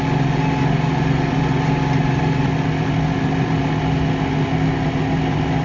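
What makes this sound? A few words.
tractor engine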